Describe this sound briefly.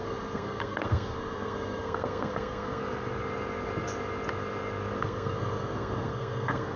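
A steady hum holding several tones.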